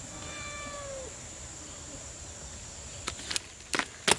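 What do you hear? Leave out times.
Garden ambience: a steady high-pitched insect drone with faint scattered bird chirps.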